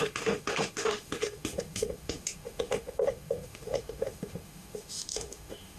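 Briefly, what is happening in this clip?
A stirring stick scraping and tapping inside a flexible plastic mixing jug as the last of the mixed resin is scraped out.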